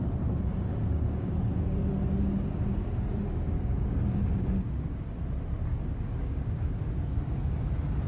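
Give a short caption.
Diesel semi-trucks running at low speed or idling: a steady low engine rumble with traffic noise. The sound changes abruptly a few times where short clips are cut together. In the first part a steady low hum is held.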